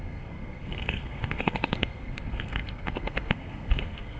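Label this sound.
bathing bird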